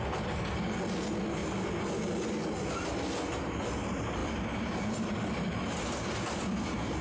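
Passenger train coach under way, heard from inside: a steady, even rumble and rattle of the moving carriage on the rails.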